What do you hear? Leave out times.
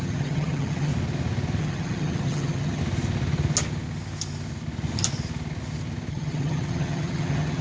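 Steady low mechanical rumble.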